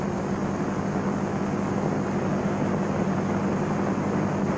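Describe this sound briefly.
Steady hiss with a low electrical hum and no other sound: the background noise of an old film soundtrack.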